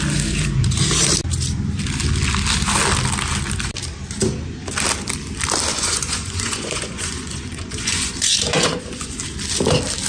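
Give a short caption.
Packaging being handled and opened: scraping, tearing and crinkling, with scattered sharp clicks and taps.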